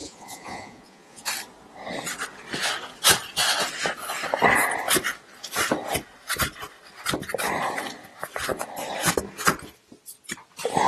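Hands rummaging in a product box, rustling and crinkling the packaging with scattered light clicks and knocks, in irregular short bursts with a brief lull about nine and a half seconds in.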